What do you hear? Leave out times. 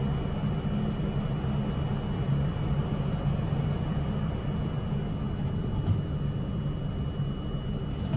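R42 subway car standing in a station with its onboard equipment running: a steady, loud low hum and whir with a thin high whine held above it.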